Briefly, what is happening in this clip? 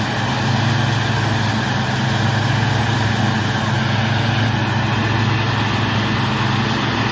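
Deutz-Fahr 100 hp tractor's diesel engine running steadily under load while driving a Maschio Extreme 266 HTI round baler in the field, the engine and baler machinery making one continuous drone.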